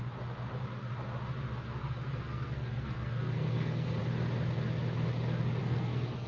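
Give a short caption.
Mid-1980s McGraw Edison Toastmaster 14-inch box fan (model 144001) running on its low setting.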